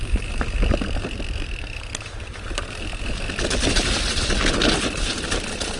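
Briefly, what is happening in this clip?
Footsteps and a pushed fat bike going through wet, boggy grass.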